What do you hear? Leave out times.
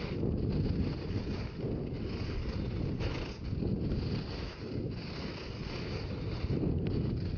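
Wind rushing over the microphone of a camera worn by a downhill skier, with the hiss of skis running over packed snow.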